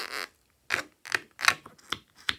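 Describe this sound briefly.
Filled latex balloon squeaking as fingers rub and squeeze its skin: runs of short, sharp squeaks in bursts with pauses between them.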